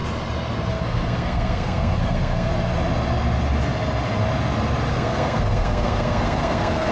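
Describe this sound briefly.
Diesel engine of a large John Deere wheeled tractor running steadily as it drives slowly past close by, with a faint steady whine over the engine rumble.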